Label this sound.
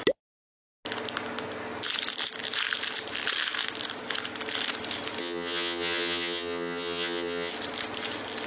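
wrapper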